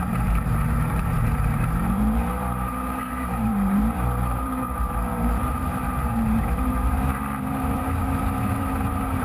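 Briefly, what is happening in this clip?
Polaris RZR XP 900 side-by-side's twin-cylinder engine running hard across sand dunes, its pitch rising and falling again and again as the throttle comes on and off, over a heavy low rumble in the open cab.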